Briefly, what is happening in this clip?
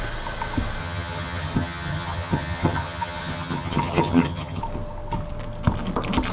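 Metal laminating roller and brush working resin into wet glass-fibre mat on timber.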